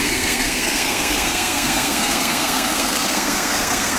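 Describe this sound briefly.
Garden fountain jets and a stepped water cascade splashing and rushing steadily.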